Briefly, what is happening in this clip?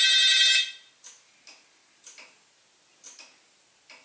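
Coca-Cola poster wall-mount phone ringing.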